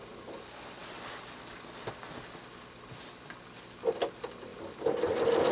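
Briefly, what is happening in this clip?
Janome Horizon 7700 sewing machine running at stitching speed for free-motion quilting, its hum wavering slightly in pitch.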